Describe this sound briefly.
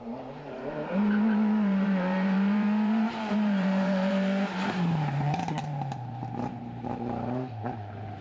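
Peugeot 205 race car's engine revving hard, its note climbing and falling again and again as it accelerates and lifts through tight cone chicanes. The sound breaks off abruptly a few times.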